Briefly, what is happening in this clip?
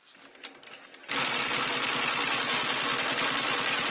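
Industrial upholstery sewing machine (WF-925) stitching through thick layers of padding in three runs.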